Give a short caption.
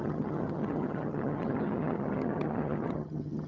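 Wind buffeting the camera microphone.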